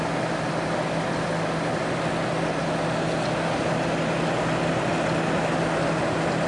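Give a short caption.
Whirlpool-built Hampton Bay 25-pint dehumidifier running steadily: its fan's rush of air over a constant hum from the fan motor and reciprocating compressor. The unit is running properly with its refrigerant charge intact, its coil cooling.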